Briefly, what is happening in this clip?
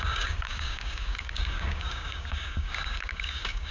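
Mountain bike ridden fast down a rough trail: the frame and chain clatter in a dense run of irregular sharp clicks over a steady low rumble of tyres and wind.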